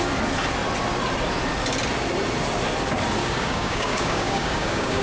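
Steady factory-floor machinery noise of an automated engine assembly line, with a handful of sharp metallic clicks and clanks, the loudest a little past the middle.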